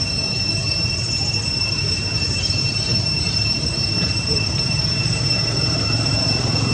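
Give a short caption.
A steady, unchanging high-pitched whine over a constant low rumble.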